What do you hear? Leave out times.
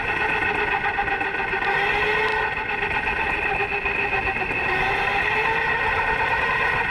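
Electric go-kart's motor whining at speed. Its pitch drops and climbs back several times as the kart slows and accelerates, over a steadier high whine.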